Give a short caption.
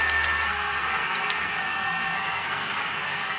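A sound-equipped HO model diesel railcar running on the layout: a steady running noise with light clicks over the rail joints, fading as it moves away.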